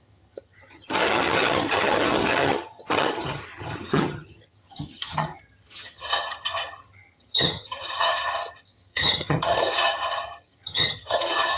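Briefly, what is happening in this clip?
Roasted groundnuts being scraped out of a metal frying pan with a spoon and clattering into a glass jar.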